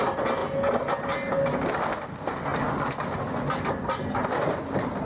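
Timber wall framing and weatherboards splintering and crunching as a Hyundai 180LC-7 excavator's demolition grapple tears into a house, with many sharp cracks. The excavator's diesel engine runs underneath.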